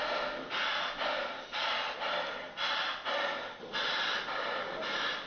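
A man breathing hard and fast, rapid noisy breaths in and out at about two a second.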